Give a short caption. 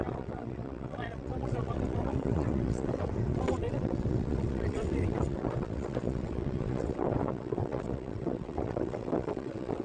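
Bus engine and road noise, with passengers' voices over it, as the bus moves.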